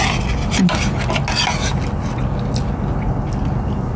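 Metal spoons and forks clinking and scraping on plates during a meal, with a few sharp clicks in the first two seconds, then quieter.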